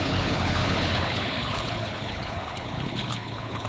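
Nissan Altima sedan's engine running as the car pulls out of a driveway, the sound easing off slightly as it moves away.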